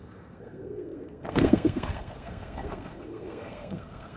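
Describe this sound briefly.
Feral pigeons cooing, low soft coos repeating several times.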